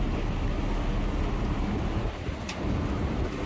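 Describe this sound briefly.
Steady rushing water and the low hum of a boat's engine, with wind buffeting the microphone.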